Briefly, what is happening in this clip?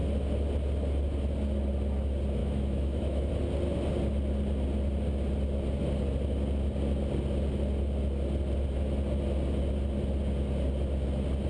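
Cessna 152's four-cylinder Lycoming O-235 engine and propeller droning steadily in flight, heard inside the cabin.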